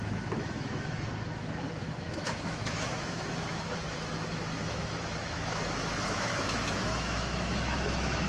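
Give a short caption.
A small Komatsu D21P crawler dozer's diesel engine running, its pitch rising and falling as it works.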